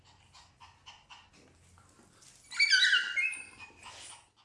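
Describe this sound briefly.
A small dog and a cat scuffling on a tiled floor.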